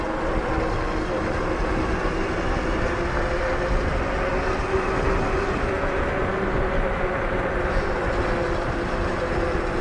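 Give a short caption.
Wind rushing over the microphone of a moving rider on a group e-bike ride.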